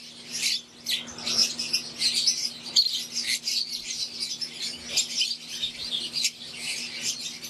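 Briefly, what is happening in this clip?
A flock of Fischer's lovebirds chirping non-stop in rapid, high-pitched calls.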